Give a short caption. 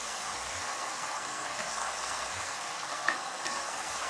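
Spice paste sizzling in hot oil in a wok while it is stirred with a spatula.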